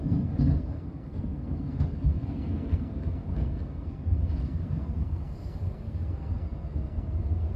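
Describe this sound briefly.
Tipper lorry's diesel engine rumbling steadily, heard from inside the cab, with scattered rattles and knocks.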